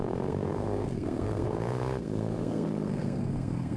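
170cc pit bike's single-cylinder four-stroke engine running under throttle on a dirt trail, heard from the rider's seat, with the revs rising briefly about one and a half seconds in.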